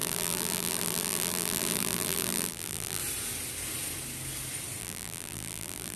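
TIG welding arc on stainless steel, a steady buzzing hum with hiss. About two and a half seconds in it cuts off abruptly, and a quieter steady machine hum takes over.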